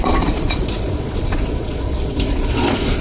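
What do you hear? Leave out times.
Thick curry being scooped with a plastic spoon from an aluminium pot into a glass bowl: soft scraping with a few light clinks.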